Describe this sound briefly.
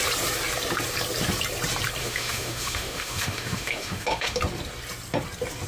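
Marinated kidney and liver pieces sizzling in hot oil and onions in an aluminium pressure cooker while being stirred with a wooden spoon.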